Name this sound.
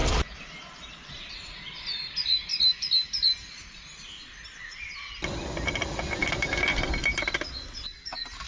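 coffee grinder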